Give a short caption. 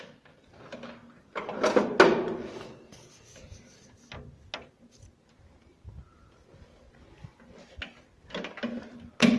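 Irregular rustling, clicking and clattering from gloved hands working stiff wires and a crimping tool inside a metal electrical panel enclosure, with several louder bursts of handling noise.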